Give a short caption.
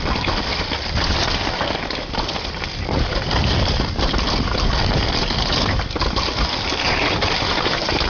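Wind buffeting the microphone of a mountain bike's action camera, with tyre noise on a dirt trail and the bike rattling and knocking over bumps on a downhill run.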